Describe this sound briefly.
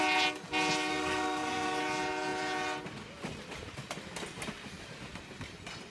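Diesel locomotive air horn sounding a chord in four blasts, long, long, short, long: the standard signal for a grade crossing. Underneath runs the rumble and wheel clatter of the passing passenger train.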